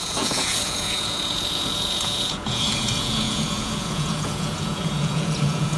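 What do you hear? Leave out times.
Small electric motor of a Faller Car System model car whirring faintly.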